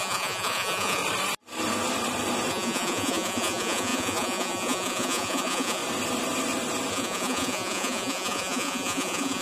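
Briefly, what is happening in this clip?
Countertop electric blender running steadily at full speed, puréeing red chilies, shallots, garlic and tomatoes with water into a wet chili paste.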